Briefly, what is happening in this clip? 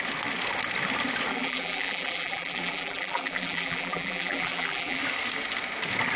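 Underwater sound on a scuba dive.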